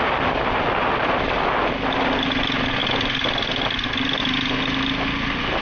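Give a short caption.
Off-road motorcycle engine running steadily as the bike rides along a gravel dirt track, its pitch rising and falling a little with the throttle, under a constant rush of wind and tyre noise.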